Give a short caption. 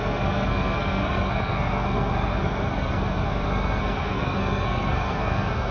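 Claas Lexion 780 TerraTrac combine harvester running steadily under load while harvesting, a constant drone of engine and threshing machinery.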